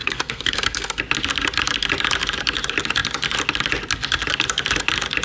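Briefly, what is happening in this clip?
Continuous touch typing on a Ducky Zero DK2108 mechanical keyboard with Cherry MX Red linear switches: a dense, unbroken stream of keystrokes.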